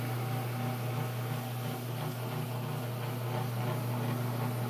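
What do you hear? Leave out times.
Rotary floor machine scrubbing carpet, its electric motor running with a steady low hum.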